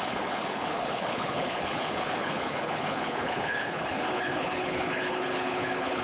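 O-gauge tinplate model trains running on three-rail track: a steady rumble of wheels and motors. About four seconds in, a steady chord of several tones joins and holds.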